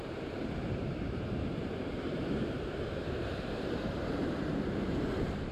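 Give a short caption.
Strong ocean waves breaking against a rock ledge and washing over it, a steady rush of white water.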